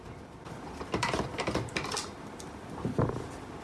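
Small plastic clicks and taps as the last screws are backed out of a Hioki DT4282 multimeter's plastic case and the case is handled, with a single louder knock about three seconds in.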